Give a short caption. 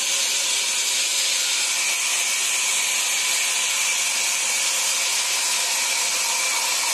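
Sawmill band saw running with a steady, high-pitched whine.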